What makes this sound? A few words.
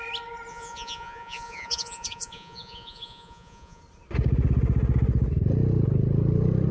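motorcycle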